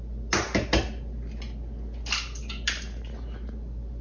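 An egg rapped against the rim of a bowl and cracked open one-handed: three sharp taps close together about half a second in, then two more clicks later as the shell breaks apart.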